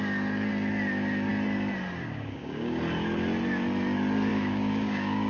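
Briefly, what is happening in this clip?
Arctic Cat 550 ATV's single-cylinder four-stroke engine running under way, its pitch falling and climbing again several times as the throttle is eased off and opened.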